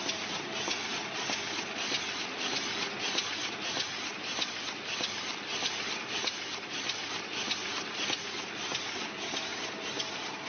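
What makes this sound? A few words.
bag making machine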